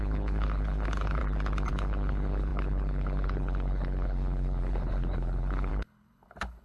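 Motorcycle engine running at a steady cruising speed, heard from the moving bike with wind buffeting the microphone. It cuts off abruptly about five and a half seconds in, and after a brief click a quieter steady vehicle sound starts near the end.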